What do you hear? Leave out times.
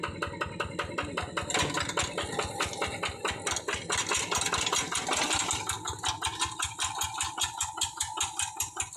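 Single-cylinder diesel engine of a two-wheel rice-paddy hand tractor running steadily with an even, pulsing chug as the tractor drives along on its steel cage wheels.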